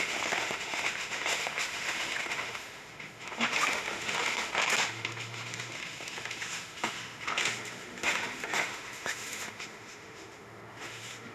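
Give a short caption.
Plastic potting-soil bag crinkling and rustling as soil is poured from it into a plant pot, with scattered sharp crackles and clicks.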